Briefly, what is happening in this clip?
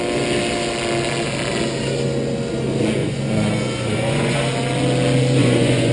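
Walkera V450D01 electric RC helicopter flying overhead: the whine of its brushless motor and rotor, rising and falling in pitch as it moves through its manoeuvres.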